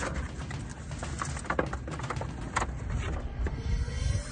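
Paper backing crackling as it is peeled off a SeaDek foam deck pad and the pad is pressed down by hand, in irregular short clicks over a steady low rumble.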